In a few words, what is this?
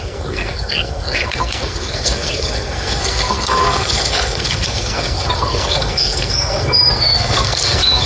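chicken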